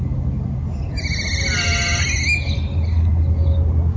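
A single high, buzzy bird call starting about a second in and lasting about a second and a half, over a steady low hum.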